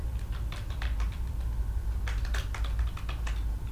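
Computer keyboard being typed on: quick, irregular key clicks over a low steady hum.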